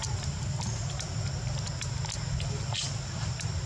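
Outdoor ambience under a steady low hum and a faint steady high drone, with scattered small clicks and two brief rustles of leaf litter; near the end a short wavering squeak.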